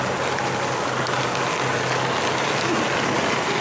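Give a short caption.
HO-scale model railroad car rolling along the track, a steady rumbling hiss with a low hum underneath and scattered small clicks as the wheels cross rail joints and turnouts.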